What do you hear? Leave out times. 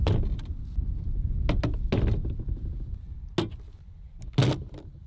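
Submachine guns and steel stick magazines being set down and handled on a plastic folding table.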